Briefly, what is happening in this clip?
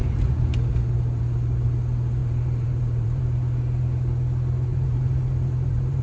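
Car driving: a steady low rumble of engine and road noise, with a few faint ticks.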